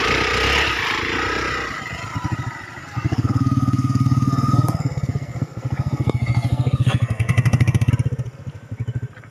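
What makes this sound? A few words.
motorcycle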